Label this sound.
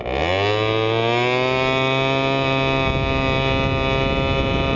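scooter engine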